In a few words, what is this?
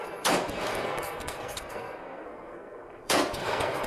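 rifle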